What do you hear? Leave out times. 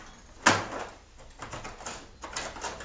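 Irregular clicks, knocks and rustles of hands feeding wiring through a scooter's plastic under-seat bodywork.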